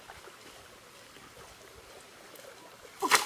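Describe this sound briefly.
Dry branches being handled: scattered snaps and knocks.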